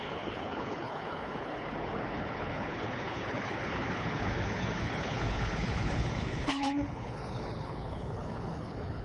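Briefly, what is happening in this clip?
Diesel semi trucks rolling past one after another, engines running and tyres on the road.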